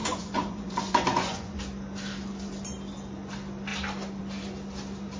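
Kitchen utensils clinking and knocking against a steel bowl and a small plastic mixer-grinder jar as chopped tomatoes are put in and the lid is fitted on. A quick cluster of knocks comes in the first second and a half, then a single sharp click near the middle and a few softer knocks later.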